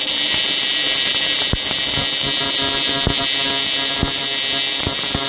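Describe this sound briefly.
Stick welding arc from a Prime Weld TIG 225X burning a 6013 rod on AC, a steady buzzing hiss.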